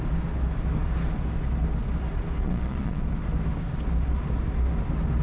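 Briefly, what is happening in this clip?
Steady low rumble of a vehicle's engine and tyres on the road, heard from inside the cabin while driving.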